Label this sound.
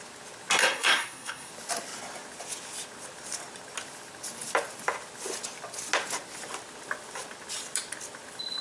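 wrench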